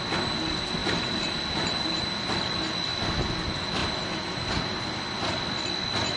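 Pet chew extrusion production line running: conveyor and extruder machinery with a steady high whine and a regular click about every three quarters of a second.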